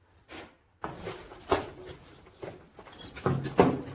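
Metal spatula scraping and tapping on a metal pot lid as live charcoal embers are pushed onto it for dum cooking, with the coals clinking; a string of short, sharp scrapes and clinks, denser near the end.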